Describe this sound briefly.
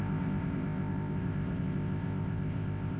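Airbus A380 cabin noise in the climb, heard from a window seat over the wing: the Engine Alliance GP7200 turbofans and the airflow give a steady, even drone with a steady whine on top.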